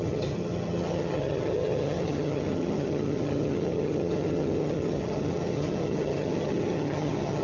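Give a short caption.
A steady mechanical hum with several low held tones, with a few faint light clicks of a spoon against a plastic plate.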